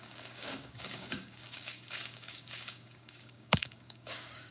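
A cardboard shipping box being opened by hand: paper and packaging crinkling and tearing in short scrapes, with one sharp click about three and a half seconds in.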